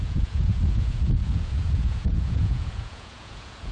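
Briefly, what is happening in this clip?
Wind buffeting the camcorder's microphone outdoors: a loud, low rumble that comes in gusts and eases off briefly a few times.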